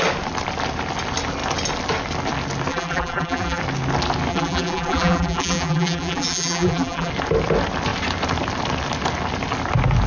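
Pot of ramen noodle soup with bok choy bubbling on the stove, a steady soft bubbling hiss as the noodles finish cooking. A few sharp clicks and taps come through it, the loudest about five and a half seconds in.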